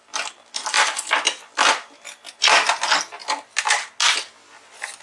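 Tools being handled and set down on a workbench: an irregular string of clicks, knocks and rustles, a few a second.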